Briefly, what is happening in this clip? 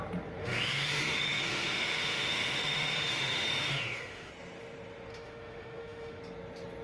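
Flush cycle of a railcar's stainless steel toilet: hissing bursts of rinse water into the bowl, a quick run of sharp clicks.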